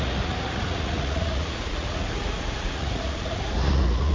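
Motorcycle running along the road with wind rushing on the microphone, the engine's pitch wavering up and down. The low rumble grows louder about four seconds in.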